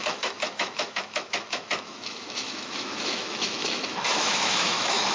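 A quick run of about a dozen sharp knocks, some six a second, under two seconds long. About four seconds in a sudden steady rushing hiss sets in as a valve on the Class 50 steam locomotive's hose connection is opened.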